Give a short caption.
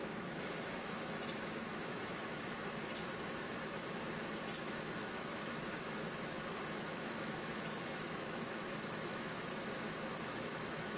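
Singing insects making a steady, unbroken high-pitched drone, over a low, even background hum.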